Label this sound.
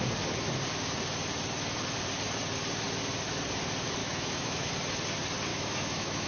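truck engine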